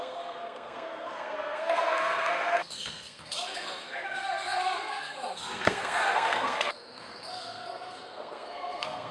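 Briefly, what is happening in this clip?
Live basketball game sound in a large, echoing gym: spectators' and players' voices mixed with a basketball bouncing on the hardwood. The sound changes level abruptly several times where clips are spliced.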